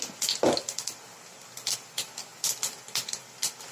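Mustard and cumin seeds spluttering in hot oil in a nonstick frying pan: irregular sharp pops and crackles, a couple of louder ones near the start.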